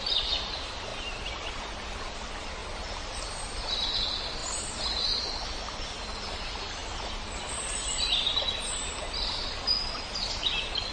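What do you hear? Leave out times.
Birds chirping with short, scattered calls throughout, over a steady background hiss.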